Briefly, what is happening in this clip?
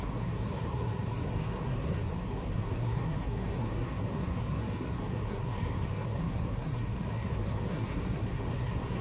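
Helicopter engine and rotor heard from inside the cabin in steady cruising flight: a loud, even drone, heaviest in the low range, with a few thin steady tones above it.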